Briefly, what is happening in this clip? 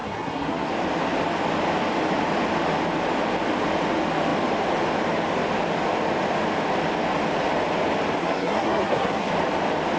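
Compressed-air spray gun hissing steadily as it mists spray-chrome chemicals onto a panel.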